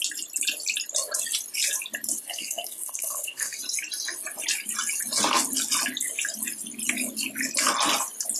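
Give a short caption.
Kitchen tap running steadily into a stainless steel sink, the stream splashing and dripping irregularly off hands as something is rinsed under it.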